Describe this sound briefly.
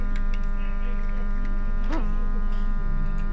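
Killer Body smoke generator for 1/10 RC cars running.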